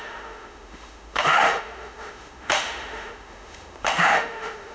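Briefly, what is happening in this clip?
A man's heavy, forceful exhales from effort during single-leg hip thrusts, with several short knocks in between.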